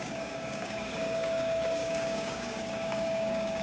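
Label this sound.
vacuum cleaner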